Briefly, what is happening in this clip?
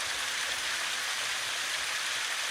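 Rushing water of a stream, a steady, even hiss that does not change.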